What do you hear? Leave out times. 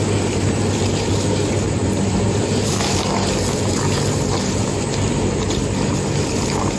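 Plastic shopping bags rustling and crinkling with scattered knocks and two heavy thuds as things are handled at an open car.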